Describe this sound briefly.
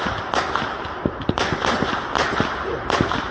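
Fireworks going off: a single sharp pop.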